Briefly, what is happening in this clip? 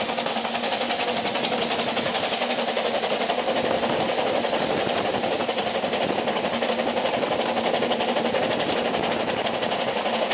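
Narrow-gauge steam train running, heard from the carriage right behind the Double Fairlie locomotive: a steady, fast rattling clatter of wheels and carriage on the track.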